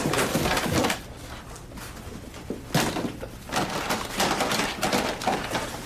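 Cardboard boxes and loose objects being shuffled and knocked about on an office floor, with a sharp knock about two and a half seconds in.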